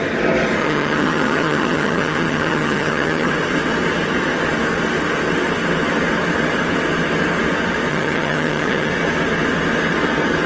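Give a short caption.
Hand-held gas torch burning with a steady hiss as its flame heats a brass stove fuel tank for brazing.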